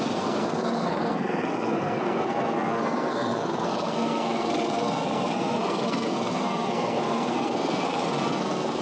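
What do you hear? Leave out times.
DJI Mavic Pro quadcopter's propellers humming steadily over the constant rush of a waterfall.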